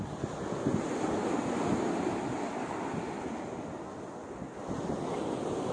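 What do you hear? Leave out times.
Sea surf breaking on a sandy beach, a steady wash that swells and eases as the waves come in, with wind buffeting the microphone.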